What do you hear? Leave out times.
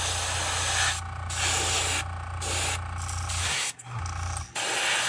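Airbrush spraying paint in a run of short hissing bursts, the trigger let off briefly between them, over a steady low hum.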